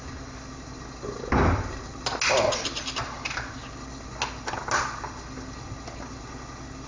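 A dull thump, then a quick run of sharp clicks and rattles lasting about a second, and one more sharp knock a little later: household objects being handled and set down.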